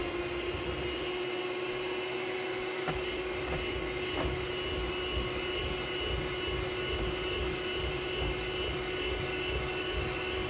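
Master Chef electric hand mixer running at a steady speed, its beaters whipping eggs and powdered sugar in a stainless steel bowl for sponge cake batter. The motor gives a steady whine, with a couple of faint clicks about three and four seconds in.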